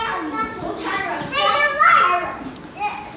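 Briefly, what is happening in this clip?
Young children's high-pitched voices talking and calling out over one another, answering a teacher's question.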